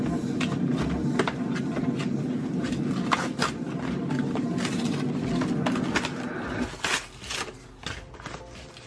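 A steady low hum that cuts off about seven seconds in, under irregular clicks and knocks of small objects being picked up and set down on a desk.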